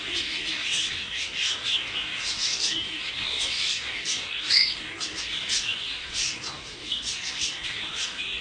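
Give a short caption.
Young budgerigar chattering and warbling without pause: a stream of soft chirps, short rising whistles and sharp clicks.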